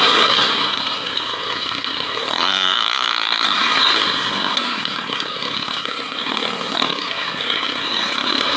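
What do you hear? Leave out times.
Motocross bike engine heard from the rider's helmet camera, revving hard and easing off over and over as the rider accelerates and shuts off around the track, its pitch climbing and falling.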